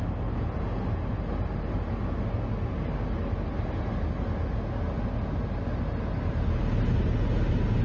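A vehicle driving, a steady engine drone under road noise, getting louder about six and a half seconds in.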